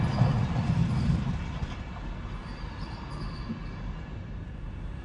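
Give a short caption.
A train passing close by: wheels on the rails with a clattering rhythm and faint wheel squeal.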